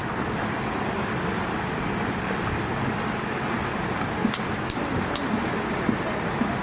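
Steady outdoor background hiss with faint distant human voices, broken by three or four sharp clicks a little past halfway.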